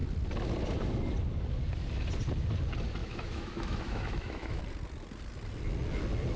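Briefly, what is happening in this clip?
Wind buffeting the microphone over the rumble of a downhill mountain bike's tyres on a dirt trail, with frequent knocks and rattles from the bike over bumps.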